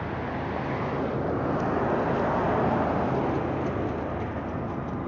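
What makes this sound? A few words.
freight train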